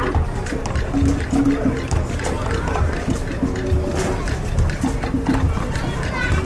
Brighton Beach - Basketball and African Percussion
African percussion and basketball, summer on Brighton seafront.